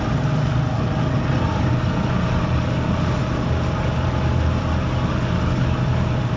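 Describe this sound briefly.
Twin Mercury Racing DSI 3.0-litre two-stroke outboards, spark-ignited but burning diesel, running steadily with no revving.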